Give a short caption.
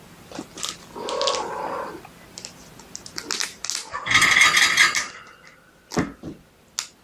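Young kittens, about five weeks old, mewing in several short calls over small clicks and rustles of handling.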